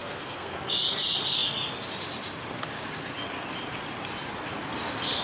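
Insects calling: a steady, high, pulsing trill throughout, with louder rasping chirps in a short group of three about half a second in and again near the end.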